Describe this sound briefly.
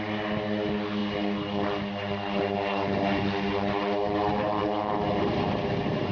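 A de Havilland Canada DHC-6 Twin Otter flies low past, with the steady drone of its two PT6A turboprop engines and propellers.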